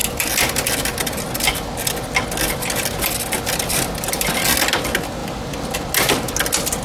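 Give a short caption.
Irregular clicks and rattles of gloved hands working among the wiring, connectors and circuit boards inside an air conditioner's metal electrical box, over a steady faint hum.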